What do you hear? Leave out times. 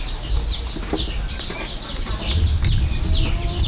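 Chickens clucking, with a steady run of short, high, falling peeps.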